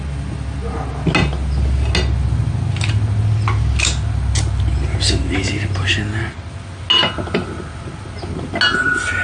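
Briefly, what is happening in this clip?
Steel press cups, washers and a control arm clinking and knocking against a shop press plate and workbench.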